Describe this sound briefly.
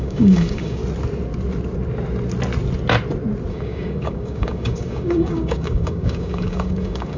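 Slime mixed with shaving foam being kneaded and stretched by hand: soft squishing and fine sticky crackles, with two sharper clicks.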